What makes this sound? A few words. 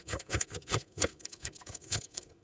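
tape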